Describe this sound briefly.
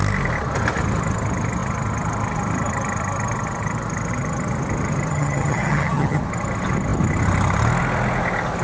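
Suzuki Samurai 4x4's engine working hard as it climbs a loose sand slope with its wheels spinning.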